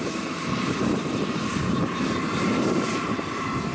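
Farm machinery engine running with a steady drone and a faint thin whine above it.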